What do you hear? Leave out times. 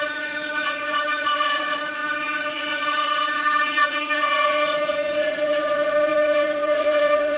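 Multi-spindle 4-axis CNC wood router running, its spindles holding a steady high whine while the bits carve wooden furniture legs, with a rough cutting hiss over it.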